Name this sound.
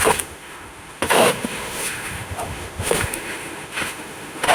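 shovel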